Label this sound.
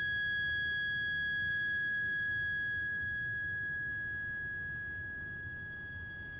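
musical instrument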